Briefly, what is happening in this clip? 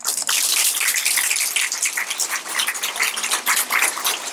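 Audience applauding.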